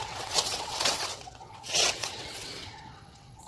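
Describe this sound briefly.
Dry leaf litter crunching in irregular bursts under footsteps on a forest floor.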